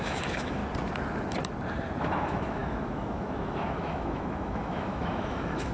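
Wind buffeting the camera's microphone at a high open lookout, making a steady, uneven rumbling noise. There are a few sharp clicks in the first couple of seconds as the camera is handled.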